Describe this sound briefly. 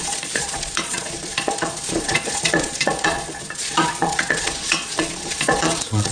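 Shallots, ginger and garlic sautéing in a little oil in a stainless steel pan: a light sizzle with frequent clicks and scrapes of a utensil stirring against the metal.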